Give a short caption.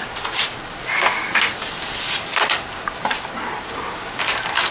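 Catalog pages being handled and turned by small hands: a scatter of short paper rustles and crinkles.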